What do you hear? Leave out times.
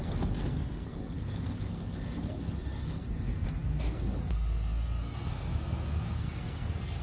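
Lorry's diesel engine running, heard from inside the cab.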